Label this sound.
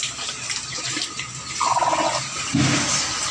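chicken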